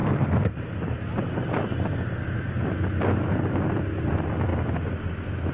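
Motorcycle engine running while riding, with wind buffeting the microphone.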